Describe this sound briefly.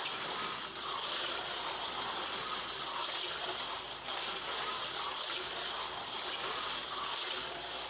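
Aurora slot car running laps on a small oval track.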